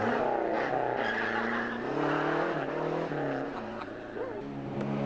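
Rally car engine running hard, its pitch stepping down and up several times as it revs.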